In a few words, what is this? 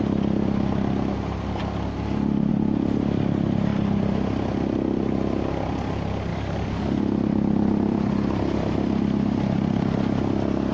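thresher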